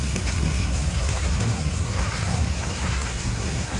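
Torrential rain pouring steadily onto a swimming pool and flooded patio: an unbroken hiss of falling water with a low rumble beneath it.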